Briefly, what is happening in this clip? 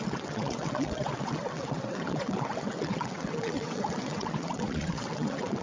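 Gusty wind buffeting the microphone in an uneven, choppy rumble.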